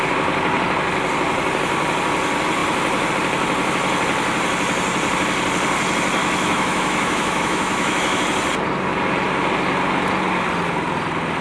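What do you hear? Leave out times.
Small gasoline lawnmower engine driving the two blades of a homemade barrel-top catnip mulcher, running steadily at full speed as stalks are fed into its chute.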